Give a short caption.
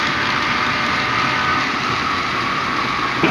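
HO-scale model trains running along the layout track.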